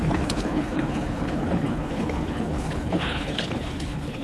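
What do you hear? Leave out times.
Steady road and engine noise from inside a car on a wet highway, growing quieter as the car slows from highway speed.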